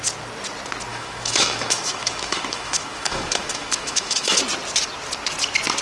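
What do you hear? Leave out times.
Tennis rally on an outdoor hard court.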